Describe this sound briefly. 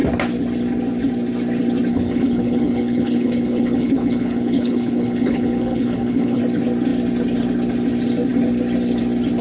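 Steady low mechanical hum made of several tones held at one pitch, like a running motor.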